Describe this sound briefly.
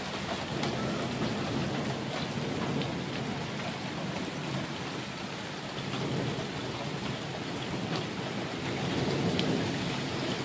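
Steady rain falling.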